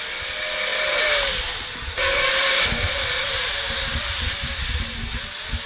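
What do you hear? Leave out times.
Small X4 quadcopter drone's propellers whining steadily, the pitch wavering up and down as the throttle changes in flight.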